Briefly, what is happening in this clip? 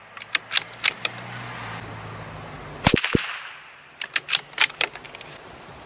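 CZ 457 bolt-action .22 LR rifle firing Norma Match 22 rounds.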